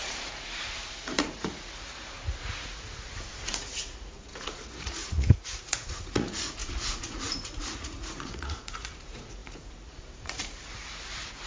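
Trigger spray bottle spritzing floor polish onto a hardwood floor in a series of short hisses, with handling knocks and one louder thump about five and a half seconds in.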